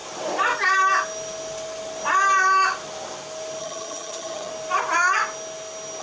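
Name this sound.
macaw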